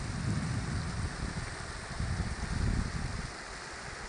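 Steady hiss of fast-flowing floodwater, with a heavy low rumble that drops away about three and a half seconds in.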